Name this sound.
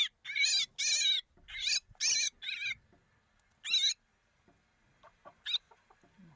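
bird chick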